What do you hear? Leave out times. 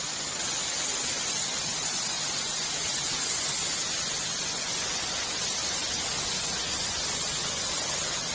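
JYL P4520 industrial automatic cap brim sewing machine running steadily, a low even hum under a strong, constant hiss.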